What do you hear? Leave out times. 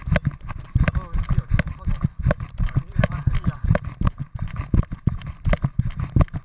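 Rapid, continuous footsteps on a path, with the handheld camera knocking and jostling at every stride.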